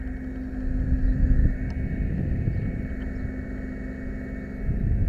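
A fire truck's 95-foot aerial ladder is being moved under power, heard from the ladder tip as a steady mechanical hum over a low rumble. The hum breaks off briefly about half a second in and stops near the end, as the rumble grows louder.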